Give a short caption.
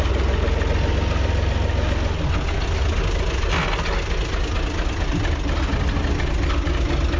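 UTB Universal 445 DT tractor's diesel engine running under way, heard from inside the cab.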